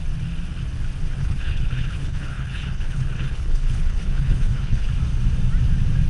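Wind buffeting the microphone of a camera on a mountain bike coasting downhill, a steady low rumble that rises and falls, with a short click right at the start.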